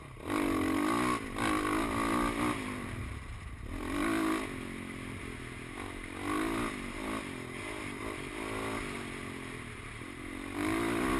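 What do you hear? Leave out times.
Dirt bike engine running over rough trail, revving up and down with the throttle.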